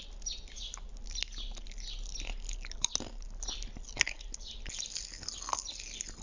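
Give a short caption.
Close-miked wet mouth sounds of licking, sucking and biting a chocolate donut-shaped lollipop: a dense run of sharp clicks, smacks and crunches.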